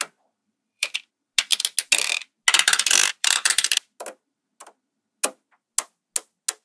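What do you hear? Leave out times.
Small magnetic balls clicking as they snap onto a model built of magnetic balls. Scattered single clicks.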